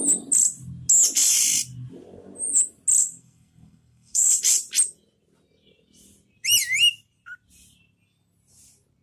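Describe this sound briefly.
Orange-headed thrush (anis merah) singing.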